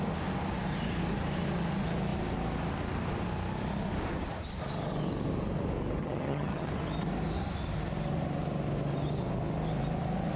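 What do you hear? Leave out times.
Rental go-kart engine running hard on track, its drone rising and falling in pitch as the kart speeds up and slows for corners, with a few brief high squeals.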